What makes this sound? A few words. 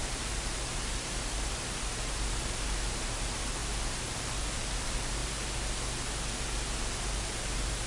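static noise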